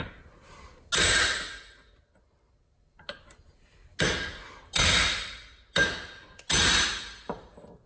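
Small sledgehammer striking a large impact socket to drive a Volvo Penta raw water pump assembly down until it is firmly seated: a light tap, then five hard metallic blows, each ringing briefly.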